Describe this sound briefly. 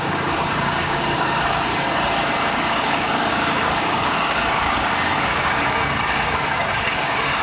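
Portable generator engine running steadily: a constant engine drone with a low hum under it.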